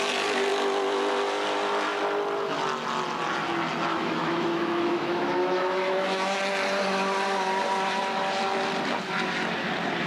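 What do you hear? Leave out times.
Pavement late model stock car's V8 engine running at racing speed around an oval. Its pitch rises and falls several times as it accelerates down the straights and lifts for the turns.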